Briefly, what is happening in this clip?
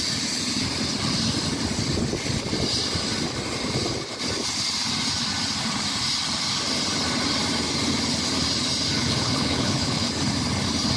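Eurocopter EC135 air-ambulance helicopter running on the ground before lift-off, its twin turbines and turning rotor making a steady high whine over a lower rumble.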